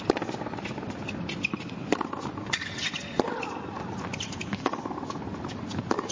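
A tennis rally on a hard court: racket strikes on the ball about every second and a half, with lighter ball bounces between them and brief shoe squeaks on the court surface.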